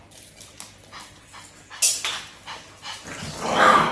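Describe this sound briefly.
Macaws and a cockatoo cracking seeds, their beaks clicking and scraping in a metal feeding tray.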